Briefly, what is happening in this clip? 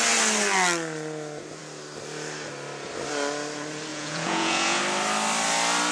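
Hillclimb race car engines revving hard, the pitch climbing and dropping repeatedly with each gear change and lift as the cars accelerate up the hill and slow for the bends.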